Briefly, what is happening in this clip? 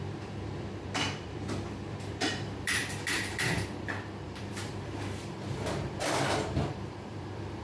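Kitchen clatter.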